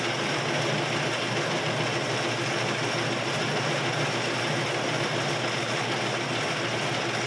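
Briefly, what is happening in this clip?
Metal lathe running steadily while turning a steel workpiece, the cutting tool held against the spinning part: an even machine hum with a constant tone.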